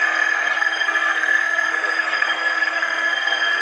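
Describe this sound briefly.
DCC sound decoder playing the engine sound of a Class 66 diesel locomotive, modelled on its EMD two-stroke V12, running steadily on a small speaker.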